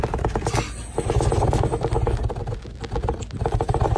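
A kitten's claws scratching and tapping quickly on a cardboard box: a rapid run of light clicks, about ten a second, with a short break about three seconds in.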